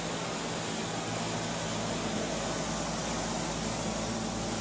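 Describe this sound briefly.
Wet-spray cellulose insulation blasting from a hose nozzle into wall stud cavities: a loud, steady rushing hiss over a constant low machine hum.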